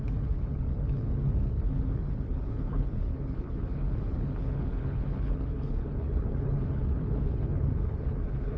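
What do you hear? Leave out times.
Onboard driving sound of a Daihatsu Mira Tocot kei car with its 658 cc three-cylinder engine: a steady low rumble of engine and tyre noise on the road, with now and then a faint tick.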